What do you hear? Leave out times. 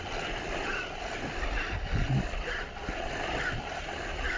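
Small waves lapping and splashing against the hull of a small kayak on open sea, in small repeated slaps.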